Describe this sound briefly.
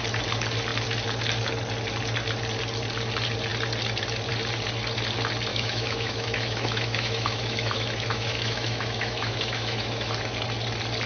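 Coated chicken pieces deep-frying in hot oil in a wok: a steady crackling sizzle, with a couple of faint clicks.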